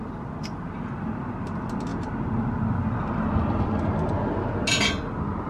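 A low vehicle rumble that swells over a few seconds, with light clicks of a bearing and socket being handled on a shop press and one short, sharp clatter about five seconds in.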